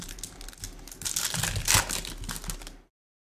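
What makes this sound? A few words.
foil wrapper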